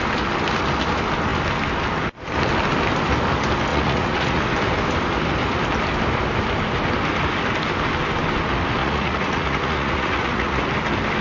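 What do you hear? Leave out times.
Steady rain falling, an even hiss of rainfall.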